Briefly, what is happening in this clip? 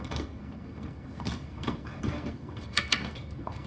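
Ceiling fan running: a steady low hum under irregular bursts of light clicking and rattling.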